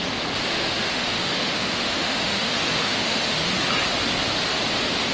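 Steady, even hiss of outdoor background noise, with no shots or voices.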